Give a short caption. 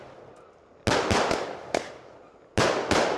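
Allevi 48-shot 20 mm pressed firework cake firing its shells in quick succession.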